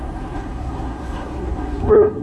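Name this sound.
dog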